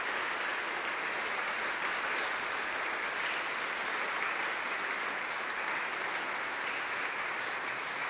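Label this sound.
applause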